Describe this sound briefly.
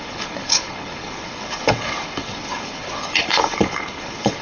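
Scattered sharp clicks and light knocks of the Panasonic ES6003 shaver's plastic housing and head parts being handled and pulled apart by hand, a few at a time.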